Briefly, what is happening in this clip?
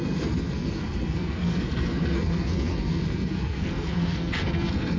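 A long string of open-top coal hopper cars rolling past close by: a steady low rumble of steel wheels on rail with clickety-clack over the rail joints.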